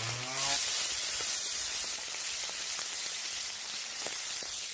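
Small prawns frying in hot oil in an aluminium wok: a loud, steady sizzle with frequent small pops of spitting oil.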